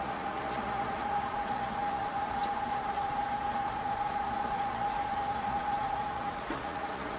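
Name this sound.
tractor engine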